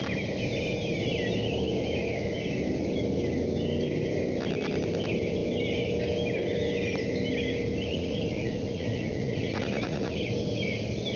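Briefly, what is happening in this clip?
Metal-casting foundry running: a steady industrial buzz with a held higher tone, likened to a tornado siren.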